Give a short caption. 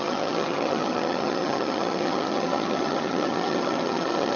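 Forge blower running steadily, blasting air into the forge fire, slowly getting louder.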